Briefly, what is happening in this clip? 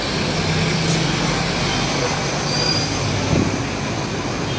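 Steady street traffic noise from motorbikes passing on a busy road, with a few sharp clicks.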